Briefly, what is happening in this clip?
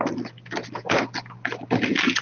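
Palette knife scraping and smearing modeling paste across a plastic stencil on a canvas: a run of faint, short, irregular scrapes.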